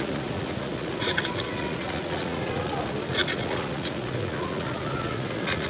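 A few light clicks and rustles from cutting and handling Epidendrum orchid stems by hand, scattered over a steady background hiss.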